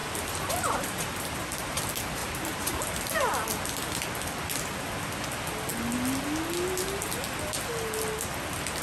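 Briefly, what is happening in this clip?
Steady rain falling on wet floor tiles: an even hiss with many scattered sharp drop ticks.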